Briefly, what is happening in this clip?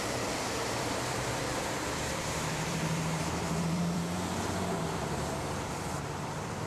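Walt Disney World monorail trains running on the elevated concrete beam: a steady rush from the rubber tyres on the beam.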